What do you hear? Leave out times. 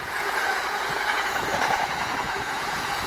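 Container freight train passing on the rails.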